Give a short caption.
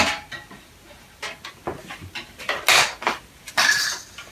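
Scattered knocks, clicks and clatter of small hard objects.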